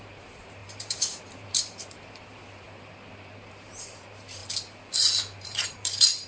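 Metal scriber scratching marking lines onto small plates of 1.2 mm mild steel: a series of short, sharp scrapes, more of them and louder in the second half.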